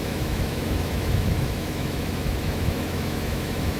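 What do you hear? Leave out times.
Electric pedestal fan running with a steady rushing noise and a low hum, with occasional low bumps.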